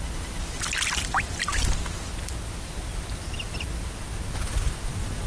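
Sacred kingfisher plunging into a water trough to bathe: a short run of splashes about a second in, ending in one heavier splash, then a single sharp click.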